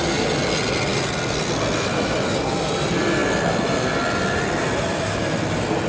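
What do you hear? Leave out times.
Steady hubbub of a busy exhibition hall.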